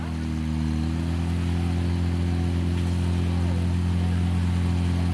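Portable fire-pump engine running hard at a steady high speed, its pitch dropping slightly just after the start and then holding steady. Faint shouting from people can be heard over it.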